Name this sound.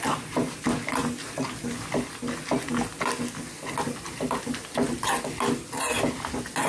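spoon in pan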